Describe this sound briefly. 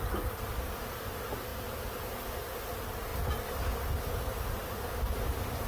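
Honeybees buzzing, a faint steady hum from the swarm around an open hive box.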